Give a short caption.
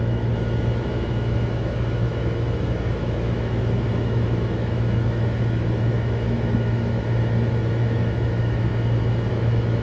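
Steady machine hum: a strong low drone with several constant high tones over it, and a fainter mid tone that fades in and out.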